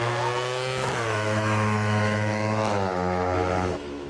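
JP250-class racing motorcycle accelerating hard out of a corner. The engine pitch climbs and drops sharply at two upshifts, about a second and a half and a little over two and a half seconds in, then fades as the bike pulls away.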